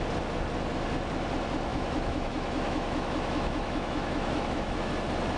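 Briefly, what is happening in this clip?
Large multi-cylinder diesel engine of a 608 kVA generator set running steadily: a constant loud drone with a fast, even low pulsing and a faint thin whine above it.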